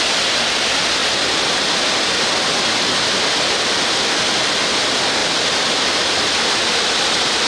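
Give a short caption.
The Gastein waterfall in flood: a huge mass of high water rushing down the rock, a loud, steady, unbroken rush of falling water.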